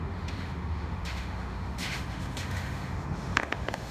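Footsteps scuffing over sandy dirt ground as a person walks up, over a steady low rumble. Near the end come a few sharp knocks and clicks as the filming phone is picked up and handled.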